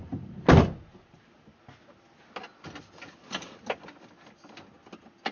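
A loose plastic truck dashboard being worked free and shifted in the cab: one loud thump a little under a second in, then scattered knocks, clicks and creaks as it is jostled.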